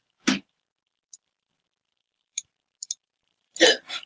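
A few faint, sharp clicks of a computer mouse, scattered over the few seconds, with two short louder bursts, one about half a second in and one near the end.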